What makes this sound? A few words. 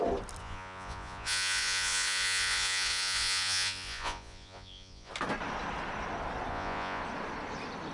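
construction tools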